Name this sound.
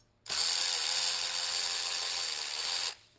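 cordless drill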